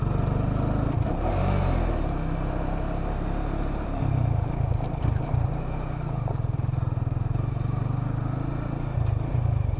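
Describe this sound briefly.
Yamaha New Vixion Lightning's single-cylinder 150 cc four-stroke engine running under way, heard from the rider's seat.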